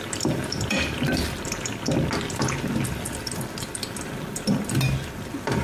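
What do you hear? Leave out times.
Spring rolls sizzling in hot oil in a stainless steel frying pan, with a metal slotted spatula clinking and scraping against the pan as the fried rolls are lifted out.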